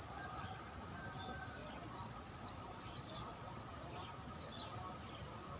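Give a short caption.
Steady high-pitched drone of insects with no break, and many faint short bird chirps scattered through it.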